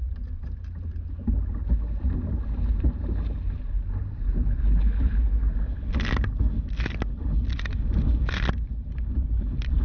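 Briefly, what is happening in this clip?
Motorboat running through rough water, with heavy wind rumble on the microphone and water rushing past.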